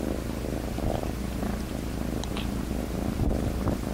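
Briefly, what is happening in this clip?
A domestic cat purring faintly and steadily, with a few brief soft clicks and rustles scattered through.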